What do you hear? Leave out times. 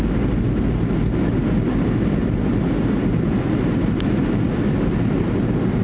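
Jet airliner cabin noise heard from a window seat over the wing on approach to land: a loud, steady rumble of engines and airflow, with a few faint ticks.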